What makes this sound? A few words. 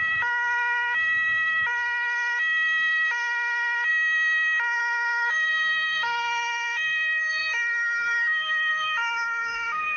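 ambulance siren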